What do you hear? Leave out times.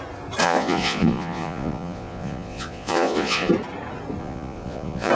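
Rifle shots at a range.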